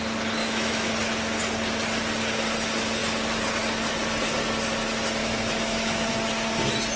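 Factory machinery running steadily: an even, unbroken noise with a constant hum through it.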